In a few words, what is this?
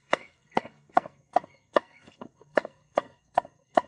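chopping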